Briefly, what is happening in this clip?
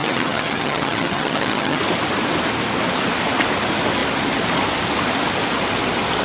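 A shallow river running steadily over rocks, a constant rushing of water.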